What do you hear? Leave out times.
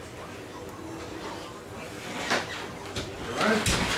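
An oven door and a baking pan being handled.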